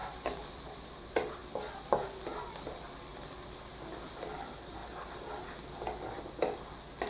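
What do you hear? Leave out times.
Chopped onion sizzling in hot oil in a wok, the sizzle starting as it is tipped in and holding steady. A wooden spatula scrapes and taps against the pan as it is stirred.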